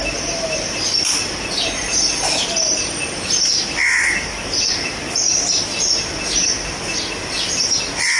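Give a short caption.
A crow cawing in short harsh calls, singly or in quick runs of two to four.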